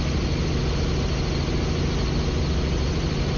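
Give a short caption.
Helicopter in cruising flight heard from inside the cabin: a steady, loud mix of engine and rotor noise with a constant low hum and a faint thin high whine, unchanging throughout.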